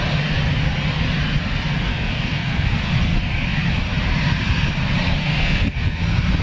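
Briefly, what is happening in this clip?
Airbus A320's twin jet engines at high thrust during the takeoff roll: a steady jet noise that grows louder as the aircraft nears.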